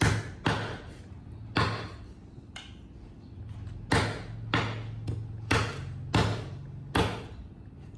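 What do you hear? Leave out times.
Cleaver chopping raw meat on a round wooden chopping board: about a dozen hard, irregularly spaced strikes.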